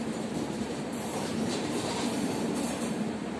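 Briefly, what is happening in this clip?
Passenger train coaches rolling slowly past as the train pulls out of the station. The wheels run over the rails with a steady low hum and repeated sharp clacks at irregular intervals.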